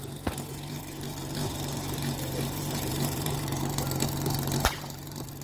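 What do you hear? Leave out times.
Portable fire-sport pump's petrol engine running steadily.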